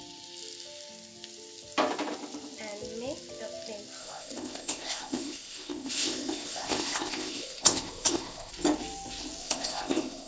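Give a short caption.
Onion, garlic and ground-spice masala sizzling as it fries in oil in a metal kadai, while a metal spatula scrapes and clicks against the pan in stirring.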